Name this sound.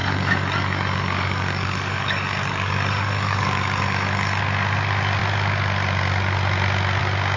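tractor engine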